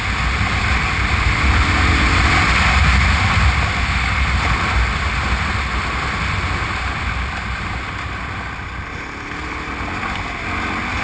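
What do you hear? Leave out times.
Honda Transalp's V-twin engine running under way, with wind noise on the action camera.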